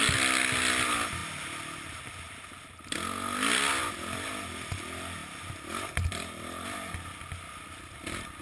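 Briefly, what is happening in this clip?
Dirt bike engine revving up and down over and over as the throttle is worked along the trail, heard from a helmet-mounted camera. Many short knocks and rattles from the bike over bumps, with a constant rushing hiss.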